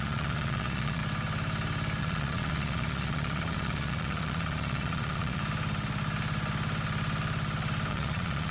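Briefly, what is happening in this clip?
A small engine running steadily at one even speed, with a constant hum and no change in pitch or level.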